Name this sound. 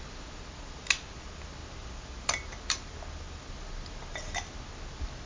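grenade launcher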